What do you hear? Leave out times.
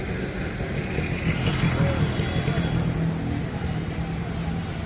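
Road traffic: engines of passing vehicles with horns tooting.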